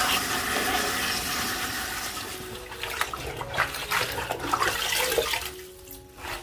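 Tap water running and splashing as cut napa cabbage is washed, with knocks from the leaves and vessel being handled. The flow eases off about five seconds in.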